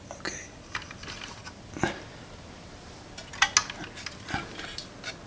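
A few small, scattered clicks and knocks as wires, connectors and the plastic housing of a small dehumidifier are handled.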